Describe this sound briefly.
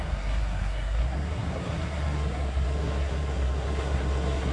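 Krone BigX 680 forage harvester chopping maize, with the tractor pulling the trailer alongside: a loud, steady machine drone.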